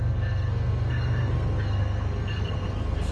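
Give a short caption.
MBTA commuter train led by an MPI HSP46 diesel locomotive arriving past the platform.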